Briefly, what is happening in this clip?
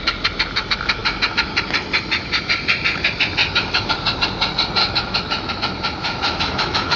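Garden-scale live-steam locomotive working a train of bogie wagons.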